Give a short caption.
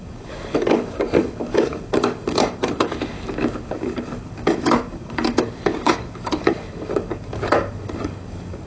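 Quarter-inch nut driver backing out the screws that hold a refrigerator's ice dispenser auger motor, with the screws handled: a scatter of small, irregular clicks and taps.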